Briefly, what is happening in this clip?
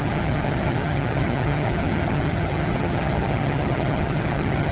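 Shallow river water running over a rocky bed: a steady, even rush of flowing water.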